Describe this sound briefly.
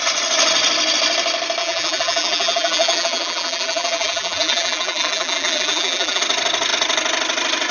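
A turning gouge cutting the rim of a natural-edge bowl of freshly harvested green cedar spinning on a wood lathe. The steady hissing cut.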